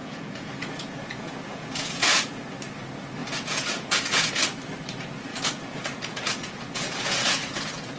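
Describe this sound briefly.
Thin plastic shopping bag crinkling and rustling in irregular bursts as a Siberian kitten paws at it and settles onto it.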